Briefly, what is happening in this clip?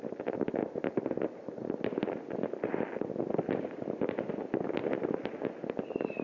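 Distant fireworks going off at many points at once: a dense, unbroken rattle of bangs and crackles.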